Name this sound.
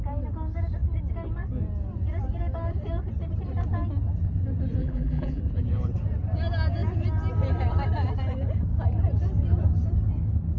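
cable car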